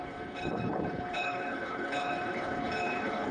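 A diesel-hauled passenger train rolling past with a low rumble, while a bell rings at a steady beat, struck a little less than once a second.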